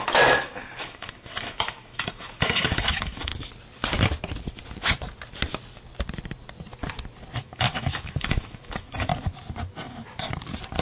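Handling noise close to the microphone: irregular clicks, knocks and rustles as a phone's USB cable is reached for and plugged in, with one loud sharp knock about half a second in.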